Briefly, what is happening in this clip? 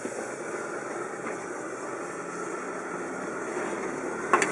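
A metal spatula scraping and knocking against a large wok as fried rice is stir-fried, with a few sharp clanks, over a steady rushing noise.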